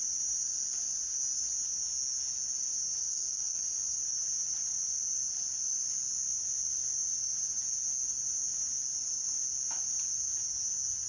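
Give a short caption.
Chorus of night insects, crickets or katydids, in one steady, high-pitched, unbroken trill.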